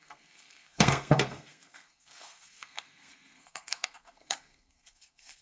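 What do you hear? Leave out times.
Metal clinks and knocks as a small used diesel fuel filter canister is pried open with a screwdriver on a workbench.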